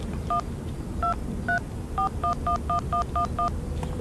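Mobile phone keypad giving ten touch-tone dialing beeps as a phone number is tapped in: three spaced out over the first two seconds, then seven in quick succession. A low hum from the car cabin runs underneath.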